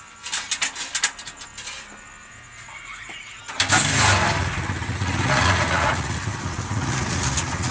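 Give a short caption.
A few knocks.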